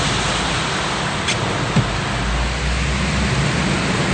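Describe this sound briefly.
A car driving on a wet road.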